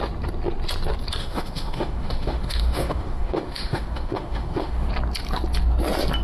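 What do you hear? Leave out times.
Close-miked chewing of cold-dressed tilapia fish-skin rolls, which are chewy and crisp.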